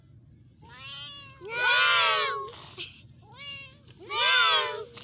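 Kitten meowing four times, each meow rising then falling in pitch. The second and fourth meows are loud and long, and the first and third are softer and shorter.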